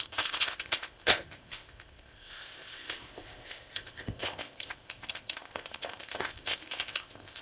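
Small plastic zip bag of round resin diamond-painting drills crinkling as it is snipped open with scissors and handled, with the tiny drills tipped out of it into a small plastic container.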